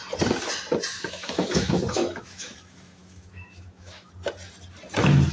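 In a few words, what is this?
metal tools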